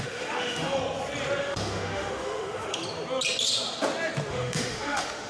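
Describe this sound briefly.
Basketballs bouncing on a hardwood gym floor.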